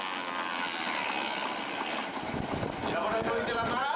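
A car engine running as the car moves off, with a man's voice shouting over it near the end.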